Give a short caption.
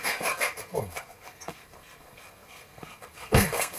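Strikes landing on a heavy punching bag.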